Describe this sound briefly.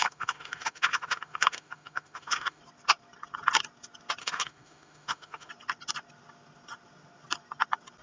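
Wooden craft stick stirring a thick white slime mixture in a plastic tub, with irregular light scraping and clicking of the stick against the tub's sides and bottom.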